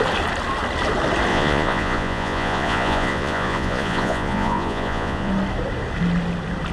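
Water rushing and splashing steadily through a water-park wild-river rapids channel.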